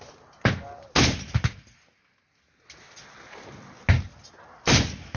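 Four gunshots, two about a second in and two more near the end, each with a short echo after it; the second is the loudest.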